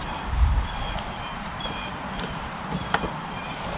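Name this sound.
blowtorch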